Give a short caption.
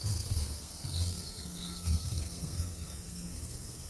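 Village outdoor ambience: a steady high insect drone with a few faint bird chirps. Over it run irregular low rumbling pulses on the microphone, the loudest sound.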